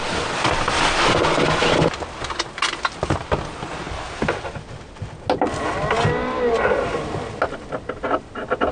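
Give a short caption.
Rustling and crinkling of a fleece electric blanket and its power cord being unpacked and handled.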